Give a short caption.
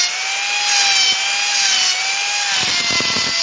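Electric die grinder with a rotary burr carving hardwood: a high whine whose pitch wavers up and down as the burr bites and eases.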